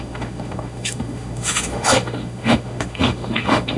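Mouth biting and chewing a crisp, juicy slice of Korean pear, a run of irregular crunches.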